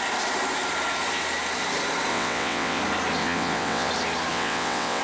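Class 158 diesel multiple unit moving past along the platform, its underfloor diesel engines giving a loud, steady drone.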